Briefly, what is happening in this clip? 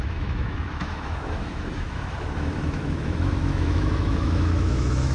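A carbureted inline-four Suzuki Bandit 600 motorcycle engine runs while riding.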